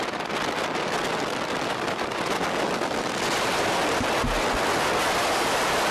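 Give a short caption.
Vehicle convoy on a road.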